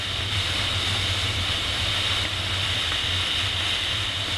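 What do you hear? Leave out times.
Steady wind rush of airflow over a camera mounted on the tail of a PIK-20 sailplane in gliding flight, a constant high hiss over a low rumble.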